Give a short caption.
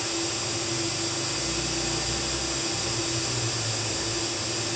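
TIG welding arc from a Daesung MIG-120 SE inverter welder in lift-TIG mode at 100 amps, burning on 3 mm stainless steel plate under argon: a steady hiss over a constant low hum, without a break. The arc is running stable.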